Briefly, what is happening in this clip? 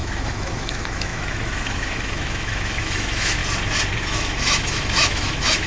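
Handsaw cutting a wooden slat on a sawhorse.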